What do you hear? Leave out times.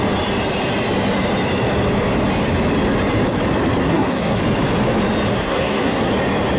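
Intermodal container freight train rolling past: the steady rumble of steel wheels on rail, with thin wavering wheel squeal and light clacking over rail joints.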